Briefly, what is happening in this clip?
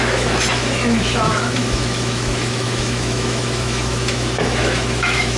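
Kitchen knife slicing sweet peppers on a countertop, with irregular knocks and clicks of the blade and of containers being handled.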